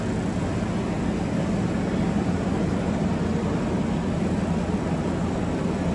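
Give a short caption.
Steady mechanical drone of tobacco-processing factory machinery running, an even hum strongest in the low range.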